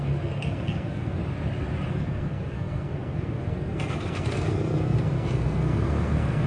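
Street traffic dominated by motorbike engines running steadily, growing harsher and louder about three and a half seconds in.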